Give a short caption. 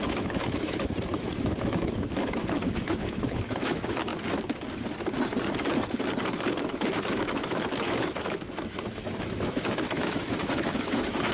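DN iceboat's steel runners running over the ice at about 15–17 km/h: a steady rushing noise with fine crackling, mixed with wind over the microphone.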